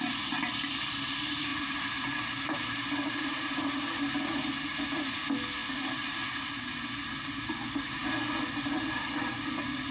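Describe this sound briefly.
Sliced carrots and spring onions sizzling in hot oil in a metal wok, stirred with a slotted metal spatula that clicks and scrapes against the pan now and then over the steady hiss.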